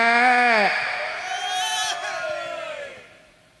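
Amplified male singer holding out the last note of a sung gambang kromong line, ending with a downward slide about a second in. Fainter accompaniment with sliding pitches follows, fading almost to silence near the end.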